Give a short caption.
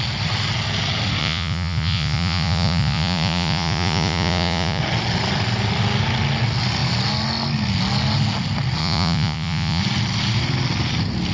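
Several demolition-derby cars' engines revving hard at once, their pitches rising and falling as they push and ram each other in the mud, with a few knocks of collisions.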